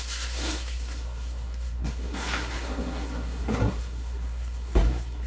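Handling at a tabletop: plastic shrink wrap rustling and about four soft knocks spread through, over a steady low hum.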